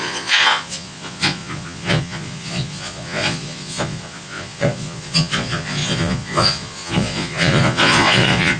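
Wooden spinning-wheel parts knocking and clicking as the bobbin and flyer of an Ashford Traditional wheel are handled and fitted between the maidens. Scattered light taps and clicks, the sharpest about half a second in and a busier cluster near the end.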